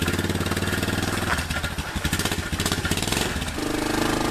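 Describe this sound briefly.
Four-wheeler (ATV) engine running as the quad is ridden off.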